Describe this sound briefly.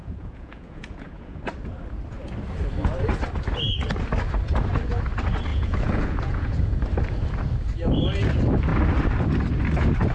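Downhill mountain bike ridden fast over a rough dirt-and-root track, heard from a helmet-mounted camera: wind rushing over the microphone, tyres on loose dirt, and the bike's chain and suspension rattling with frequent knocks.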